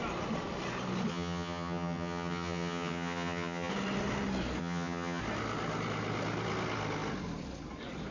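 Pickup truck engine running as it drives past, growing louder through the middle and fading away near the end.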